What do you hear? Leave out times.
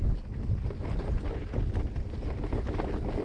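Wind buffeting the action camera's microphone over the rumble and rattle of an electric mountain bike riding a rough dirt singletrack, with tyres on loose stones and the bike jolting over bumps.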